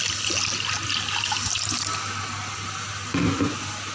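Coconut water pouring and splashing into a pan of spice paste for about two seconds, then a single sharp knock a little after three seconds in.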